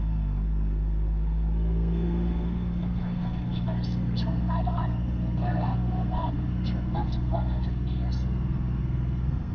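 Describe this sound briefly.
Semi truck's diesel engine heard from inside the cab, pulling away and working up through the gears.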